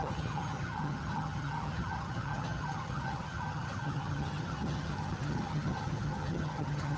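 An emergency vehicle siren sounding in quick falling sweeps, about three a second. Under it is the low rumble of heavy road vehicles.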